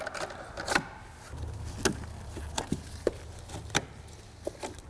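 Scattered sharp plastic clicks and taps, about one a second, as electrical connectors on a car's engine wiring harness are handled and unplugged.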